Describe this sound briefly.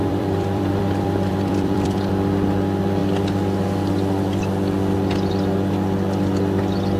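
Sanyo microwave oven running: a steady electrical hum from its transformer and magnetron.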